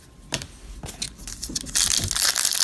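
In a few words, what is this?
card pack wrapper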